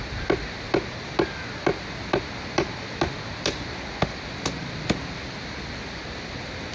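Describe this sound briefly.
A hammer striking the top of a cut olive branch, driving it into the soil as a stake.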